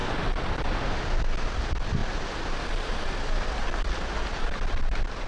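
Monsoon water falling with great force at a dam, a loud, steady rush, with wind buffeting the microphone.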